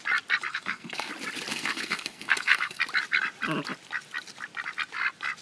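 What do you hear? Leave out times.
A small flock of domestic ducks (Pekin, Welsh Harlequin, Cayuga) chattering with soft, rapid quacks, in runs with short pauses.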